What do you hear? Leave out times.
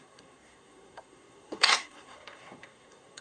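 Handling noise of laser-cut panels being pressed and fitted together: scattered clicks and knocks.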